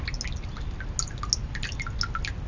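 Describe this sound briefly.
Water dripping into the basin of a Shinto shrine's temizuya (purification water font).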